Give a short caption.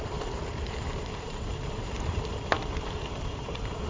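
Gravel bike rolling along a gravel trail.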